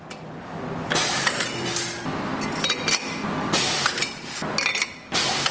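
CNC trimming machine's rotary cutting disc cutting the top rim off a stainless steel bottle neck: noisy bursts of metal scraping and clinking, the first about half a second in and more near the end.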